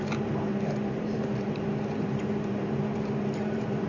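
A steady low hum with a few faint, sharp clicks scattered through, the mouth noises of someone chewing a whole lime with its peel.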